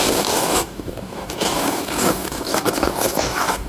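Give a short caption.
Close-miked eating.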